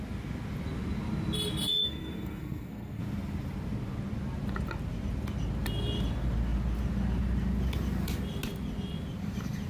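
Hard plastic clicks and knocks as a car battery's vent caps are handled: a loud sharp clack about one and a half seconds in, then a few short clicks later on, over a steady low rumble of background noise.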